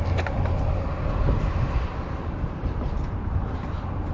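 Wind buffeting the microphone: a steady, fluctuating low rumble, with a few faint clicks about half a second in.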